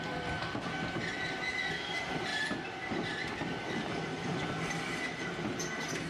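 A Keifuku Electric Railroad (Randen) tram car rolling past at close range. Its wheels rumble and click over the rail joints, with short high squeals from the wheels on the rails about one and a half seconds in and again near the end.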